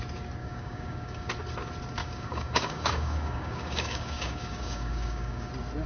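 Rustling and crackling of dry plant stalks being handled, cut and pulled, with scattered sharp snaps, the loudest pair about two and a half seconds in, over a low steady rumble.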